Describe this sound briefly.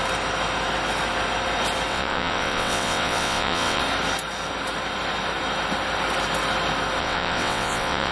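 A string of EMD SD70ACe diesel-electric locomotives passing close by.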